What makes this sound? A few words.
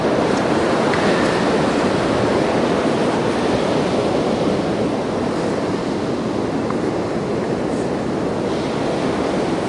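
water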